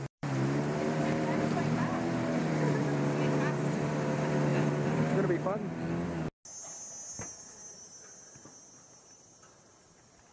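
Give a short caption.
Outboard motor of a river longboat running at speed, a steady low hum over water rushing past the hull.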